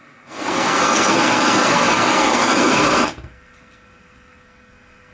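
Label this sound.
burner flame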